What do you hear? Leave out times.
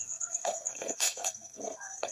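Knocks and clatter of a plastic Arno table fan being handled and turned around on a workbench.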